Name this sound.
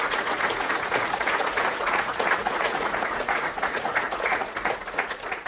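applause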